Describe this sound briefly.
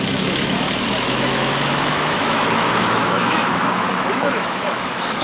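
Outdoor street ambience.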